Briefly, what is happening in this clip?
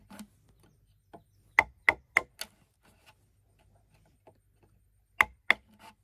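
Bamboo being chopped: sharp, ringing strokes in quick bursts of three to five, with short pauses between bursts.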